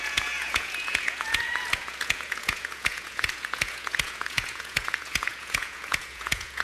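Crowd applause, with sharp, close claps standing out from the general clapping; it slowly dies down toward the end.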